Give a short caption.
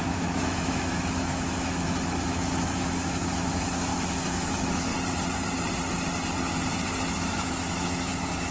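Combine harvester running steadily as it cuts and threshes wheat: an even engine drone with the noise of its working machinery.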